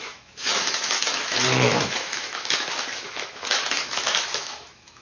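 Cheetos Crunchy being eaten: a snack bag crinkles and the crunchy cheese snacks crackle as they are chewed, with many fine clicks over about four seconds. A short hummed "mm" from the eater comes about one and a half seconds in.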